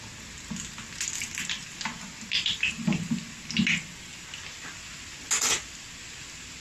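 Fritters frying in a small pan of hot oil, with scattered crackles, light taps and clicks as they are handled in the pan, mostly in the first half, and one sharp click about five seconds in.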